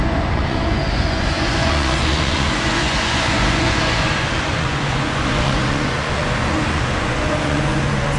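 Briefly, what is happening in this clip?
City street traffic.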